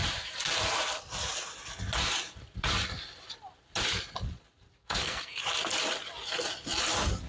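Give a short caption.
A machete chopping and snapping dry branches in undergrowth, with the crackle and rustle of dry leaves and twigs being broken and trampled. Irregular sharp cracks and rustling come in clusters.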